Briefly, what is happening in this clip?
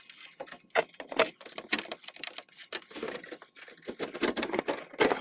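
A hand wrench clicking and clinking against the bolts and metal brackets behind a pickup's grille, with irregular knocks and rattles as the parts are handled.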